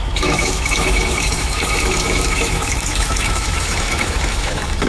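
Engine coolant being poured steadily from a jug into the plastic overflow reservoir, topping up a reservoir that was a little low. The pour starts about half a second in and stops shortly before the end.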